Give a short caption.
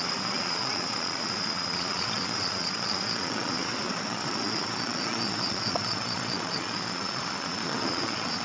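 Crickets chirping in a steady, rhythmic pulsed trill.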